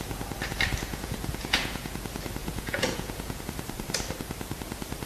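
Four faint, short clicks about a second apart: a screwdriver seating on and turning screws in the plastic base of an ultrasound machine's monitor bracket.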